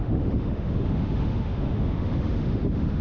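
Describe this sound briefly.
Wind rumbling on a GoPro's microphone while driving, a steady low noise mixed with road sound from the moving car.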